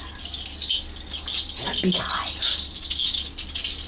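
Soft, continuous rattling from a small hand-held percussion rattle played lightly as a dense patter of tiny strokes. A brief vocal sound slides down in pitch about two seconds in.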